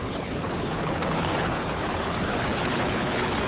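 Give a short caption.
Radio-controlled model plane's motor and propeller running, heard from a camera on board under heavy wind rush on the microphone.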